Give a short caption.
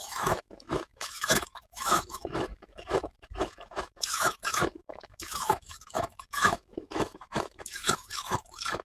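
Hard ice cubes being bitten and chewed.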